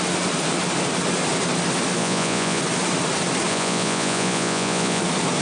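Gantry-type film slitting machine running at speed: a steady hiss-like noise with a steady low hum underneath.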